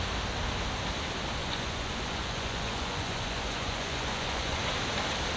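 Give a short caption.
Outdoor ambience.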